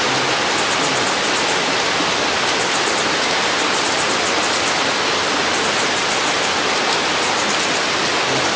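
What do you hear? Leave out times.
Steady rain falling in a spruce forest: an even, unbroken hiss of drops, with a faint rapid high-pitched ticking that comes and goes.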